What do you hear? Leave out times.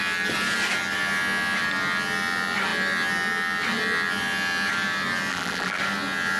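Small electric hair clipper buzzing steadily as it trims the contour line around the ear and nape of a very short haircut.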